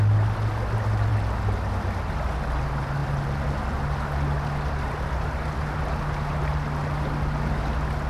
Cedar Creek Park, Parkway Boulevard, Allentown, PA, USA - Cedar Creek Park (Ott Street)
This was recorded at night next to the creek that runs through Cedar Creek Park. There was no foot traffic but a decent amount of automobile traffic. It was recorded with a Sony recorder.